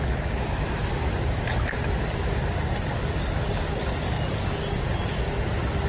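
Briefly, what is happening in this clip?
Steady low rush of a shallow creek, with insects droning in one steady high pitch.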